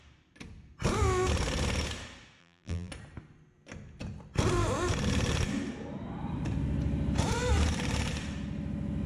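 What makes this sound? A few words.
impact wrench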